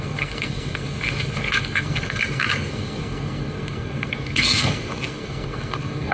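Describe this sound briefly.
Hard plastic parts of a remote-control toy shark and its remote being handled: scattered clicks, taps and small rattles, a few in quick clusters.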